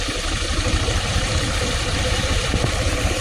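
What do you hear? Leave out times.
Farm tractor's diesel engine running steadily, turning a belt-driven water pump, with a rapid low pulsing from the engine.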